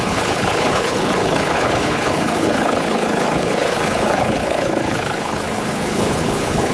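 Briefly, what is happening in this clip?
Fenestron-tailed twin-turbine air-rescue helicopter running at power, lifting off and climbing away: steady, loud rotor and engine noise.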